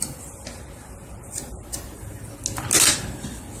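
Scissors cutting yarn: a few faint snips and handling clicks, then one sharp, louder click about three seconds in.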